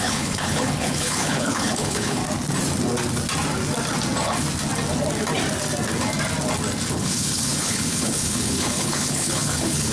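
Food sizzling on a teppanyaki steel griddle, with sharp clicks and scrapes of metal spatulas tapping and sliding on the hot plate. The sizzle's hiss grows louder about six and a half seconds in.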